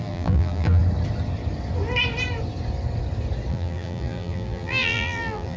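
Munchkin cat meowing twice, a short call and then a longer one about three seconds later that wavers and falls in pitch, while it watches a stink bug that has got into the room. Two sharp knocks come just before the meows, about half a second apart.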